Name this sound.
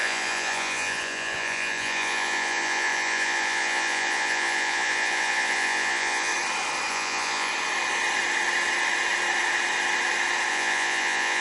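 hair dryer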